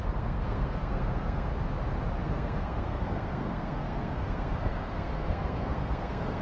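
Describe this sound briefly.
Steady wind buffeting the microphone, a constant low rumble and hiss with no change.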